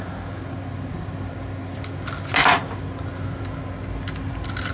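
A pair of scissors clacks once, short and sharp, about two and a half seconds in, amid faint small clicks of hands working the clay against quiet room tone.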